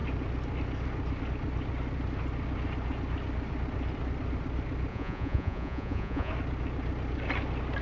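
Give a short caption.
Narrowboat's diesel engine running steadily as the hull pushes through thin canal ice.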